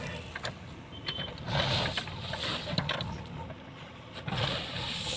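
JCB 3DX backhoe's diesel engine running steadily while its bucket scrapes through crushed stone, with loose stones rattling and sliding in two louder spells, about one and a half seconds in and near the end, and scattered clicks of stone between.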